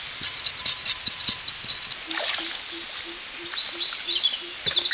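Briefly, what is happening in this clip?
Birds chirping and singing over outdoor ambience, with scattered faint clicks.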